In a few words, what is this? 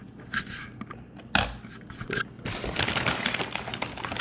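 plastic bag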